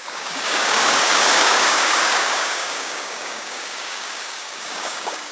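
A sea wave breaking and washing up the shore: the surf noise swells within the first second, peaks, and falls away after about three seconds to a steadier wash of water.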